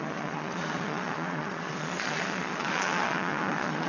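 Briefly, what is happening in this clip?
Ice hockey skates scraping and carving on the ice, with a few sharp clacks of sticks and puck, over a steady low hum.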